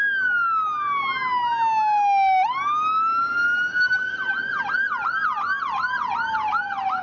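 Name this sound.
police siren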